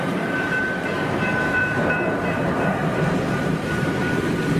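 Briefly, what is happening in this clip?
Passenger train running along at speed, heard from on board: a steady wheel-and-rail rumble.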